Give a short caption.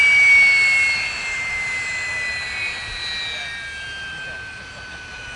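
Aircraft passing overhead: a turbine-like whine that slowly falls in pitch and fades as it moves away.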